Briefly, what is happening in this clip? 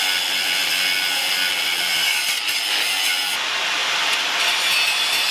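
Electric angle grinder running continuously while it grinds metal off a Yamaha R6 motorcycle kickstand, a steady loud rasp over a faint motor whine.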